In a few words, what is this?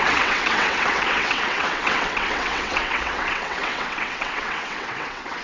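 applause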